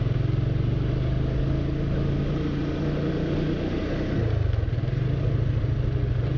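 Motorcycle engine running steadily while riding, its note easing off a little past the middle and picking up again.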